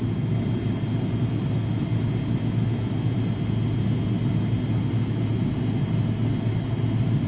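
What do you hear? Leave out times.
Boeing 777-300ER's GE90 engines heard from inside the cabin over the wing: a steady low rumble with a thin high whine.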